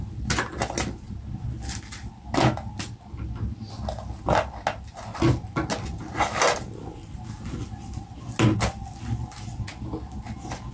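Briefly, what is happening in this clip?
Irregular light clicks and knocks from metal dishes and a plastic water jug being handled.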